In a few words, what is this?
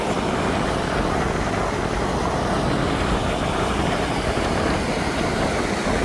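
surf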